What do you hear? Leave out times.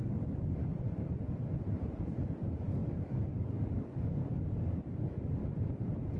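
Steady cabin roar inside an Airbus A320-family airliner descending on approach: engine and rushing-air noise, deep and unbroken.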